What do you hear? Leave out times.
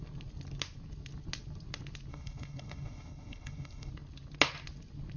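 Wood fire crackling: a steady low rumble of flames under constant small clicks and snaps, with a few louder pops.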